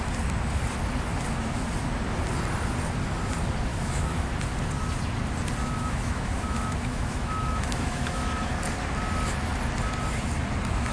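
Wind rumbling on the microphone, with a vehicle's reversing alarm beeping at an even pace, a little more than once a second, from about two and a half seconds in until near the end.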